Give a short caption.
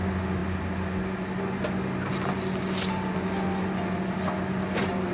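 A steady low hum of room tone with a few scattered light clicks and taps.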